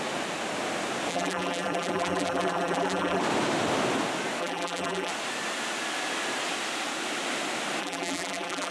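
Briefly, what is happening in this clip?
Surf from a waist-high typhoon swell breaking and washing onto the beach.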